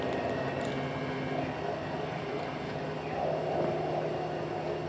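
Steady road traffic noise, an even rush of passing vehicles, with a few faint sustained tones held over it.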